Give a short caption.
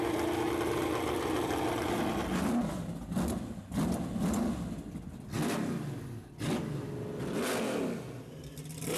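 Historic Formula 1 car engines idling and being revved with short, sharp throttle blips.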